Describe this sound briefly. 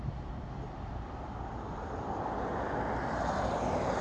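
A passing engine.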